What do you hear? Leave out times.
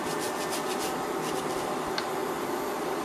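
Broth heating in an electric wok.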